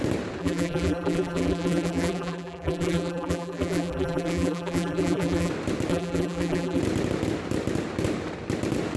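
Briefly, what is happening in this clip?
Fireworks display going off in a dense, almost unbroken barrage of rapid bangs and crackle.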